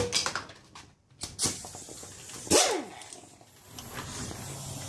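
Sharp knocks and clatter, then a dog's short bark with a falling pitch about three seconds in. A steady hiss builds near the end.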